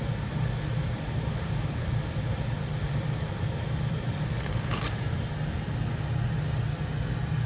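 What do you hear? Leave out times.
LG ARA081YAB three-phase R410A compressor running in the outdoor unit of a system air conditioner, a steady low hum.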